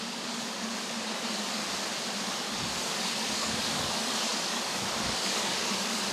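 Steady loud rushing noise of stormy weather, with a constant low hum underneath.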